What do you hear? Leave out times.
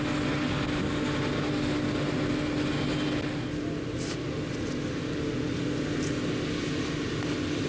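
Claas Jaguar self-propelled forage harvester chopping maize, running alongside a tractor pulling a silage trailer.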